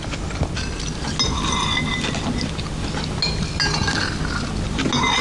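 Cutlery clinking against china plates during a meal: a handful of sharp, ringing clinks spread through, with a small cluster near the end and faint clatter between.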